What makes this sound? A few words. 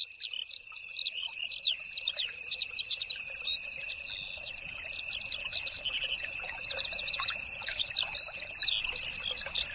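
birds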